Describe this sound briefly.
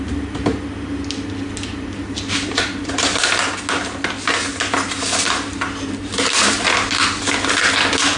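Kitchen utensils and bowls being handled.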